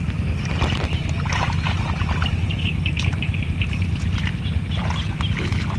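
Shallow muddy paddy water sloshing and splashing in short, scattered bursts as bare feet wade and hands grope for fish, over a steady low rumble.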